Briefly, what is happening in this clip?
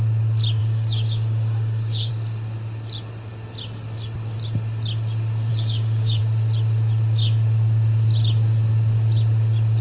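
Young ospreys calling on the nest.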